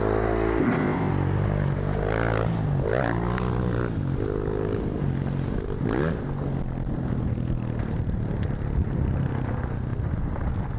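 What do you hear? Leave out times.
Steady rush of wind buffeting the microphone and rumble of tyres over a loose dirt and gravel track on a fast e-mountain bike descent.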